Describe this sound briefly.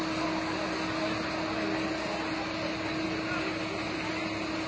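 A fire engine's engine running steadily, a constant droning hum with no change in pitch.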